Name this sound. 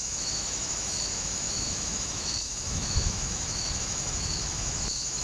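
insect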